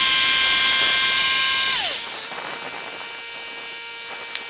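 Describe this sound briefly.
Wood-Mizer LT70 portable band sawmill's engine idling with a steady hum.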